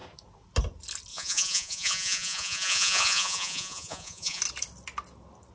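Beef stock poured from a glass jug into a large pot of beef and tomato stew: a splashing pour of about three and a half seconds that tails off into a few drips and clicks. A sharp knock comes just before the pour begins.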